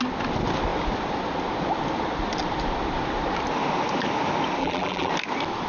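A few sharp clicks of a chicken egg being tapped against the rim of a clay pot, the loudest just after the start, over a steady rushing background noise.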